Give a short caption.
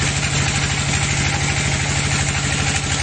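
Sawmill band saw running and ripping lengthwise through a wooden slab: a steady low drone from the machine's drive under the even noise of the blade cutting the wood.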